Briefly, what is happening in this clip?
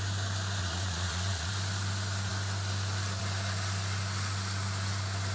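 Truck-mounted borewell drilling rig running steadily while drilling, its engine and air compressor giving a loud, constant low hum under a hiss, as water and mud spray out of the borehole.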